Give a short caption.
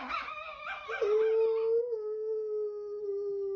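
Dog vocalizing.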